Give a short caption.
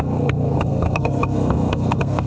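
Rajdoot 175's two-stroke single-cylinder engine running with the dB killer pulled out of its silencer, giving a loud open exhaust note.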